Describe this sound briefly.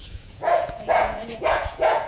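A dog barking again and again, short barks coming in runs with brief pauses between them.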